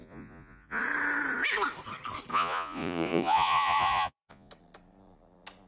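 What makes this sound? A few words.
dog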